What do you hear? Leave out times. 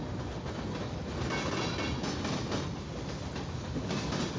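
Freight train rolling slowly past.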